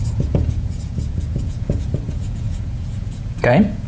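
Dry-erase marker writing a word on a whiteboard: a quick run of faint, short strokes.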